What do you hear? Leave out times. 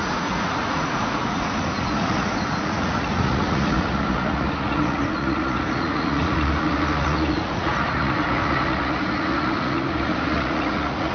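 Steady outdoor road-traffic noise from passing vehicles, with a few short high chirps.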